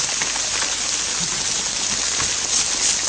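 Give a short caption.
A steady, even hiss, brightest in the high range, with scattered faint ticks.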